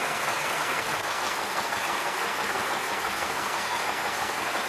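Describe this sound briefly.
Small single-cylinder Changwu diesel engine running steadily, driving a belt-driven wet-grinding mill.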